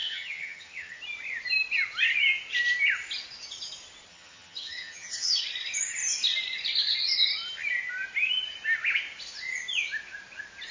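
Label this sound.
birds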